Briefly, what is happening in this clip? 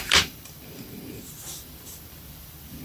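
Rolled newspaper tubes rustling as they are handled.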